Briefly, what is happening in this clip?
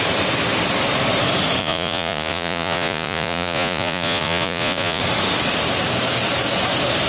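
A pack of go-kart engines running together, a dense, reverberant din in an underground car park.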